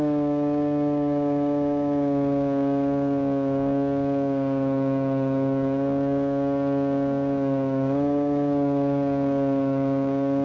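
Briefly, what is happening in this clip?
Motor and propeller of a fixed-wing RC glider drone running steadily, heard from the onboard camera: a loud, continuous buzzing hum whose pitch wavers slightly and drifts a little lower.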